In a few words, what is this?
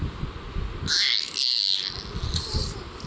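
baby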